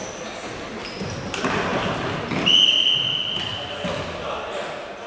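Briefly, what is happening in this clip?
Futsal game in a large echoing hall: players shouting to each other and the ball being kicked and bouncing on the hard wooden court. One short, high whistle blast sounds late on.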